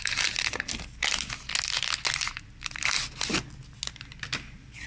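Foil Pokémon booster pack wrapper crinkling and tearing as it is opened and the cards are slid out. The crackling is dense for about the first three and a half seconds, then thins out to a few soft rustles.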